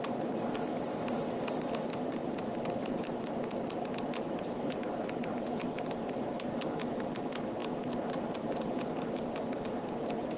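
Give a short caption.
Primer pickup tube pressed down over small pistol primers one after another in a plastic flip tray: a steady run of small sharp clicks and scratches as the primers snap into the tube, over a faint steady hum.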